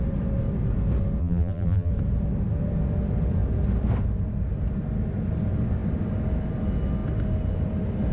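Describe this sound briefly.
Cabin noise of an Embraer E190 jet with General Electric CF34 engines on landing: a steady rumble of the engines and airflow with a thin engine whine.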